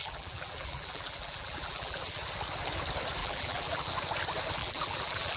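Shallow river water streaming and trickling over rocks, with a hand splashing in a flooded hole in the rock; a short sharp sound comes near the start, and the water hiss grows a little louder toward the end.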